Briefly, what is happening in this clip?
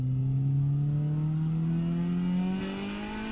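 Car engine heard from inside the cabin, accelerating through the gears.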